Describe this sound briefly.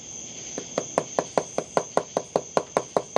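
Aluminium Olight Arkfeld flashlight struck again and again against a wooden post in an impact torture test.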